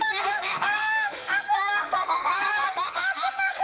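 A young girl laughing hard in a run of high-pitched, cackling bursts.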